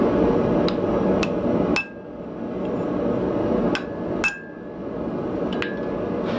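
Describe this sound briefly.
Hand hammer striking red-hot iron on the anvil in separate blows, over a steady rushing noise.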